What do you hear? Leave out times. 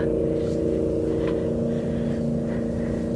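A boat's motor running with a steady hum.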